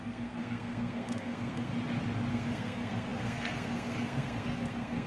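A steady, low machine hum, even throughout, with only faint handling noise over it.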